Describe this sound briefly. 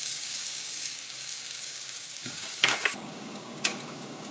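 Food frying in a pan on the stove.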